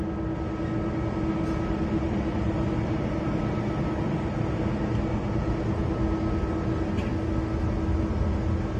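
Hirung EL75LL CNC lathe running with its spindle turning a metal workpiece in the chuck: a steady machine hum with a constant whine held on one pitch, and a few faint ticks.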